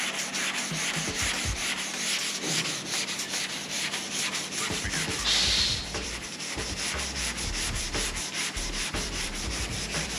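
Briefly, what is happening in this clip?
Sandpaper rubbing over body filler on a car body panel in quick, even back-and-forth strokes, smoothing out leftover low spots in the filler.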